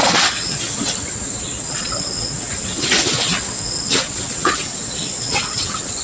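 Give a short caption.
Steady high-pitched insect chorus of the tropical forest, with scattered crackles and snaps of dry leaves and twigs under a person's footsteps.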